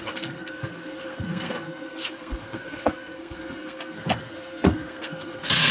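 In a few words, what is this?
welder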